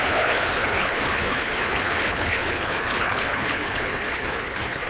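Applause from a crowd, clapping steadily and slowly fading.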